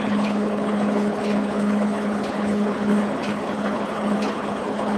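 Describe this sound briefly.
Steam-driven 1890s sawmill running with a steady hum.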